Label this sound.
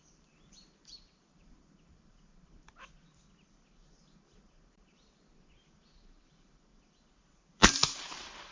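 air rifle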